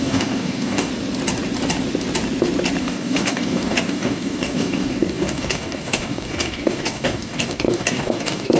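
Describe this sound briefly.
Sewing machine stitching free-motion embroidery, the needle clattering in a fast, steady run of ticks over a steady hum.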